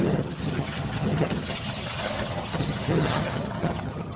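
Loose small-arms cartridges being dumped from metal ammo cans into plywood crates, with a rattling rush in the middle and scattered knocks and clanks of the cans on the wood. An engine idles steadily underneath.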